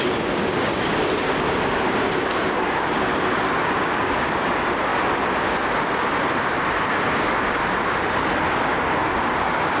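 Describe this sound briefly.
Bombardier R62A subway train running on the elevated tracks: a steady, loud noise of steel wheels on rail.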